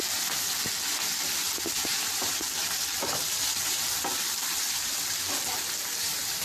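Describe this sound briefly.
Brinjal and potato pieces sizzling in hot oil in a nonstick frying pan as a wooden spatula stirs the ground spices through them, with scattered knocks and scrapes of the spatula on the pan. The spices are being fried in the oil.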